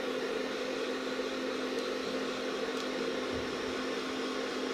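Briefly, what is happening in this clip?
Electric hair dryer running steadily, a constant hum under an even rush of air, drying a baby monkey's fur after its bath.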